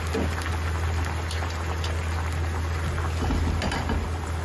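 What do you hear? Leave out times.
Pasta water at a rolling boil in a large pot, bubbling steadily.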